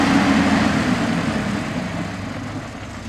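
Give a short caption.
Škoda ŠT 180 articulated tractor's diesel engine running steadily as the tractor pulls away towing a disc harrow.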